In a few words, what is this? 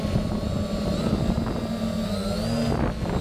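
multicopter drone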